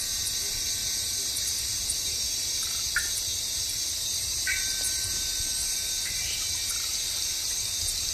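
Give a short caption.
Tropical forest ambience: a dense, steady high insect chorus with short, level piping calls scattered throughout.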